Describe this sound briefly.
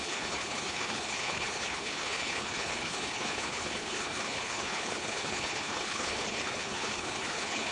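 Steady airplane cabin noise in flight, the engines and rushing air making an even, unbroken drone; the fireworks below make no audible bangs.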